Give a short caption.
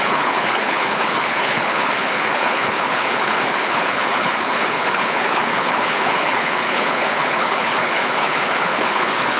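Steady rain falling on a roof, an even, unbroken hiss of drops at a constant level.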